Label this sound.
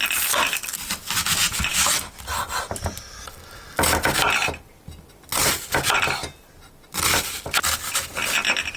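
knife chopping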